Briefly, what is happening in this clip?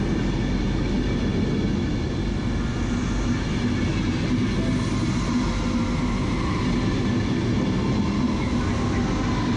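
ETR 460 Frecciabianca electric tilting train pulling out past the platform.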